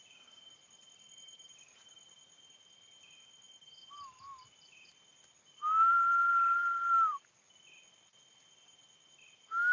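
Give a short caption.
Crickets chirping steadily.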